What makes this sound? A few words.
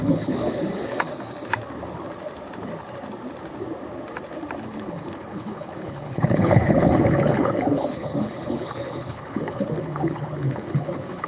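scuba regulator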